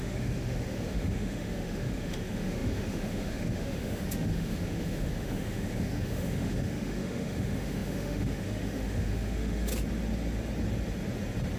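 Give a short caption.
Steady low rumble of a car driving on a wet road, heard inside the cabin: engine and tyre noise, with a few faint ticks.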